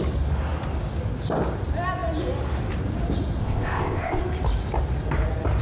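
Hard knocks of a cricket ball at practice: one sharp knock about one and a half seconds in and more close together near the end. A voice calls out twice in between.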